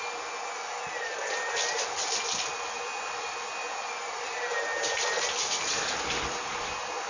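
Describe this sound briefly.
STEC 180 W 12 V DC water pump running with a steady whine and rush of water.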